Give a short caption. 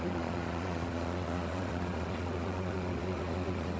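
Steady low drone of running machinery, with a constant hum and an even noise over it.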